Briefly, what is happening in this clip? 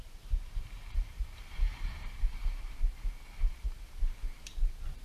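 A low, uneven thumping throughout, with a handful of sharp small clicks and a faint rustle from hands and tools working at an open motorcycle engine.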